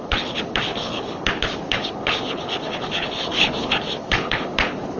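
Chalk writing on a chalkboard: a string of sharp taps and short scratches as the letters go on, irregularly spaced and with quiet gaps between them.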